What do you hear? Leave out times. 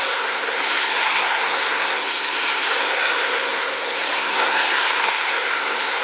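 Several radio-controlled off-road racing cars running together, their motors' high-pitched whine rising and falling over and over as they accelerate and brake around the track.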